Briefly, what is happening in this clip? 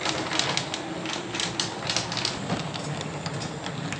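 Motorised Dicky-Toy Cityliner model tram running along its track, its wheels clicking and rattling rapidly over a steady low motor hum.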